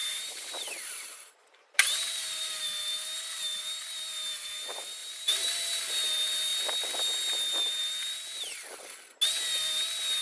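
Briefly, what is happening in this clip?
Benchtop table saw running with a steady whine while ripping strips from hardwood and pine boards, in several stretches that start and stop abruptly, the whine's pitch changing from one stretch to the next.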